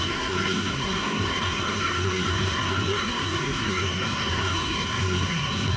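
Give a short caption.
Prusa i3-style 3D printer printing: a steady whir and hum from its fans and stepper motors.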